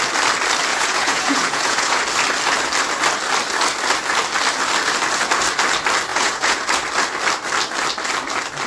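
Audience applauding and clapping, a dense stretch of many hands that dies away near the end.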